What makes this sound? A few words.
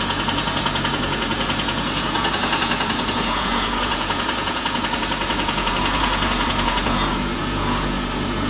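grinder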